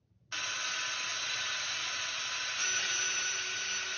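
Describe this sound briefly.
Cordless drill spinning a small turned metal part while sandpaper is pressed against it: a steady motor whine with a sanding hiss.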